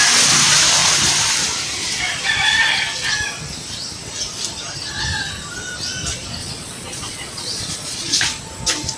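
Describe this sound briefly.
Rooster crowing.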